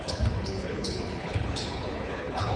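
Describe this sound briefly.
Basketball game play in a large gym: a basketball bouncing on the hardwood court again and again, with spectators' voices talking around it, all echoing in the hall.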